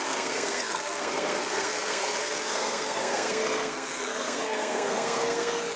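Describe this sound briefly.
A field of Pro Late Model stock car V8 engines running at racing speed around a short oval, loud and continuous, with the engine pitches rising and falling as cars pass.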